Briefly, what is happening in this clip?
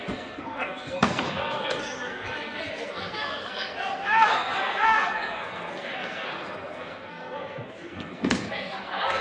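Dodgeballs being thrown and bouncing on a hardwood gym floor, with sharp smacks scattered through the rally.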